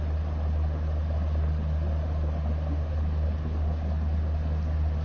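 Tour boat's engine running steadily under way, a constant low drone with water and air noise over it.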